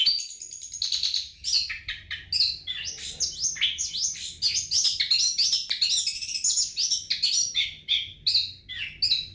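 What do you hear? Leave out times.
Long-tailed shrike (cendet) singing: a loud, varied string of quick, high chirps and whistled notes, turning late on into a fast, even chatter of rapidly repeated notes.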